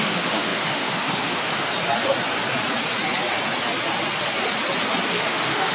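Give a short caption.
Steady rain falling on forest foliage, an even hiss.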